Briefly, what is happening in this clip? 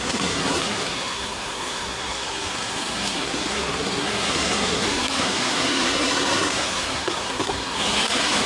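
Car engine and road noise heard from inside the cabin while driving slowly, the engine note rising several times as the car accelerates.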